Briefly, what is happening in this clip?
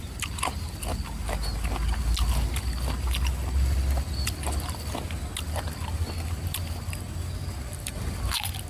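Crunchy bites into a piece of raw fruit coated in rujak sambal.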